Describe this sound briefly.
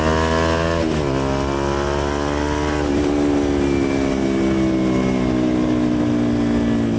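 KTM RC 200's single-cylinder engine breathing through a loud SC Project aftermarket exhaust, accelerating hard through the gears: the pitch climbs steadily and drops back at each upshift, several times over.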